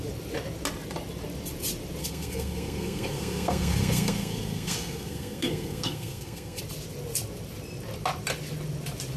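Stainless-steel ladle stirring okra into a pot of simmering sinigang broth, with scattered sharp clinks of the ladle against the pot over a steady bubbling.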